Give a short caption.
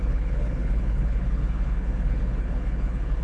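Massey Ferguson tractor's diesel engine running steadily as the tractor moves slowly down a dirt road, heard from the driver's seat.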